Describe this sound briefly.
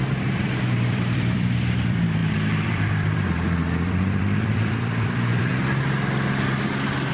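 Diesel engine of a BVP (BMP-type) tracked infantry fighting vehicle running as the vehicle drives, a steady low drone.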